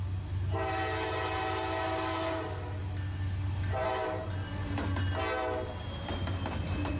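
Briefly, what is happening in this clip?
Freight train's diesel locomotive blowing its horn in four blasts as it approaches a grade crossing.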